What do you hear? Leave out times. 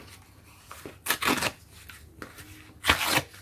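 Paper nail forms being peeled off their sticky backing sheet and handled: a run of short crinkling, tearing rustles.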